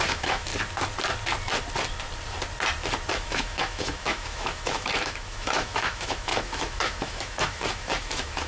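A deck of tarot cards being shuffled by hand: a quick, irregular run of soft card clicks and slaps, about four or five a second.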